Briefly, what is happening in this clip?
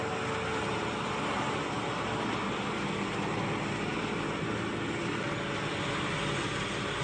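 A John Deere 7500 self-propelled forage harvester chopping standing maize, its engine and cutterhead running steadily under load, with the tractor pulling the trailer alongside also running.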